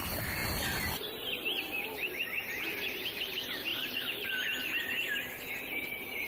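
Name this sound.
birds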